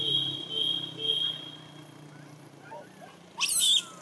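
A macaque gives a short shrill squeal near the end, after a few faint chirps. Before that a steady high whine sits over a low hum for the first second and a half.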